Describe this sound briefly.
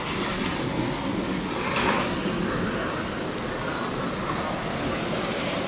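City street traffic.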